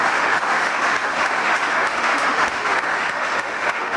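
An audience applauding: many hands clapping together, starting to die down near the end.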